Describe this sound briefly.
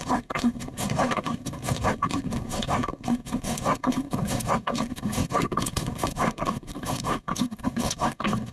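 A long, thin wooden rolling pin (oklava) rolling out a thin sheet of floured dough on a wooden board: soft, irregular clicks, taps and scrapes of the pin and the hands working the dough. A faint steady hum runs underneath.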